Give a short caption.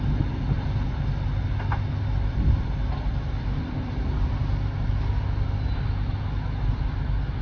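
Electric multiple-unit train pulling out of the platform: a steady low rumble with an occasional faint click from the wheels on the rails.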